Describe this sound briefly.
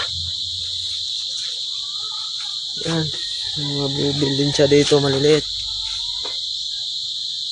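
Steady, high-pitched insect chorus droning without a break.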